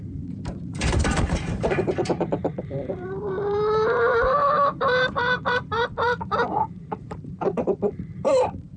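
Chickens clucking, with one long drawn-out call from about three seconds in that breaks into a run of separate notes near its end, and short clucks after it. A brief rustling noise comes about a second in.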